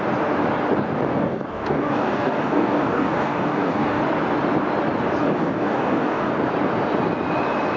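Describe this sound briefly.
Steady outdoor din of city traffic and port activity, even and continuous.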